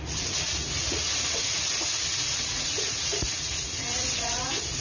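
Garlic hitting hot cooking oil in a frying pan, the oil starting to sizzle suddenly just after the start and then sizzling steadily as it is stirred with a wooden spatula.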